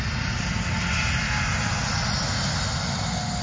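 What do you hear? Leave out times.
Boeing 787 Dreamliner's jet engines running loud as the airliner rolls on the runway.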